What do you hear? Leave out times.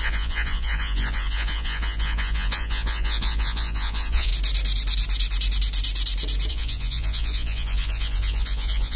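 Sanding on a knife during restoration: rapid, even back-and-forth abrasive strokes with a bright, hissy scrape.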